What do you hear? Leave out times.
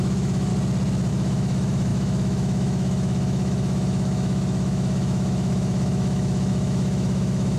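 Floatplane's piston engine and propeller heard from inside the cabin, a loud steady drone as the plane climbs after takeoff from the water.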